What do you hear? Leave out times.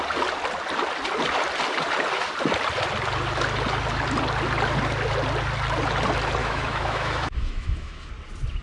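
Steady rushing of a fast-flowing, swollen river, full of small crackling splashes.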